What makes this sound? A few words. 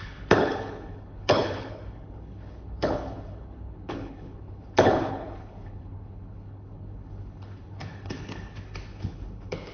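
cocktail shaker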